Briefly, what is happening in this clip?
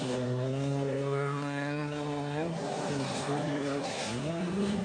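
Autocross race cars, a Peugeot 205 among them, racing on a dirt track: several engines at once, each revving up and down as the cars accelerate and lift off.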